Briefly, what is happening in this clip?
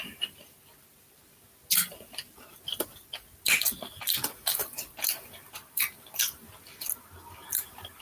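A person chewing crunchy Goldfish cheddar crackers close to the microphone: a few separate crisp crunches early on.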